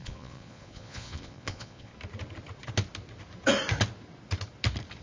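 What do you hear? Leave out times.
Computer keyboard typing: a run of irregular key clicks as a line of code is typed.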